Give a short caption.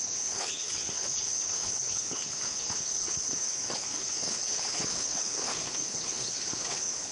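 Forest insects droning steadily at a high pitch, over a hiker's footsteps on a dirt trail.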